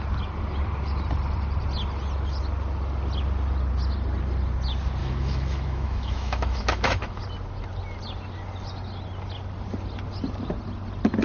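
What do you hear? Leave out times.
Scattered short bird chirps, with a few sharp clicks and knocks as a laptop and an aluminium case are set down on a stone wall and the laptop lid is opened.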